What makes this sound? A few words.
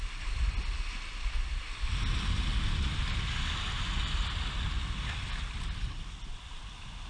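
wind and waves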